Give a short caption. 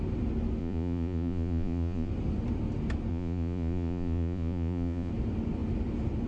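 Engine and airflow noise inside the cabin of an Emirates Airbus A380 in the climb after take-off: a loud, steady rushing drone with a constant low hum running through it.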